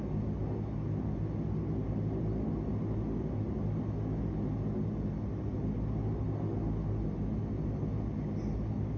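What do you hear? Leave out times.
Dash 8 turboprop engine and propeller, heard from the cabin seat beside it, running steadily at low power.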